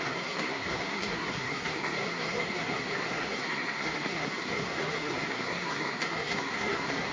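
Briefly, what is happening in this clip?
Engine-driven winch running steadily as it hoists a metal bucket loaded with a large stone up a deep well shaft on a steel cable.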